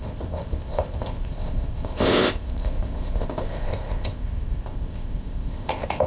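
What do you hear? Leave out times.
A screwdriver turning screws out of a battery charger's plastic housing: faint, scattered clicks and short scrapes of the bit in the screw heads, with small knocks as the plastic case is handled.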